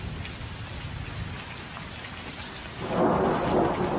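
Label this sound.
thunderstorm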